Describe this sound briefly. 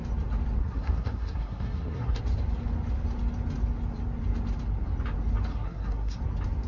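Steady engine and road rumble heard from inside a moving shuttle bus, with a constant low hum and a few faint short squeaks over it.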